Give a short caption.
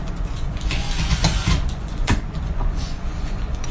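A metal 2-in-1 lock pick working inside a brass Kwikset KW5 pin-tumbler cylinder: scattered small metallic clicks and scraping.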